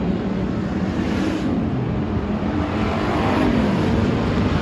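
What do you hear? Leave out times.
Several hobby stock race cars' engines running at speed on a dirt oval.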